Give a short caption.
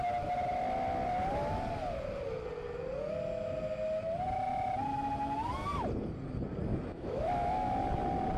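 Whine of an FPV freestyle quadcopter's T-Motor F40 II 2400 kV brushless motors spinning DAL 5060 props, gliding up and down in pitch as the throttle changes.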